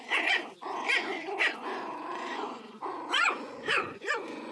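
Two puppies play-fighting, growling steadily with sharp, high-pitched yaps and yelps over it, a quick run of four yaps in the last two seconds.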